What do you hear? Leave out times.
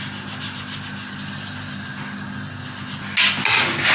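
Soup being seasoned by hand: a few scattered kitchen sounds.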